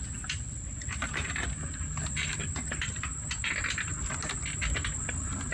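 A bicycle rolling along a boardwalk path, a low rumble with irregular light clicks and rattles, under a faint steady high-pitched whine.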